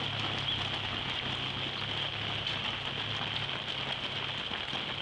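Steady rain falling, with scattered drops tapping on an umbrella overhead.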